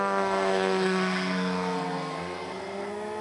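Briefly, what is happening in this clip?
Engine and propeller of a radio-controlled Ultimate 10-300S model aerobatic biplane in flight.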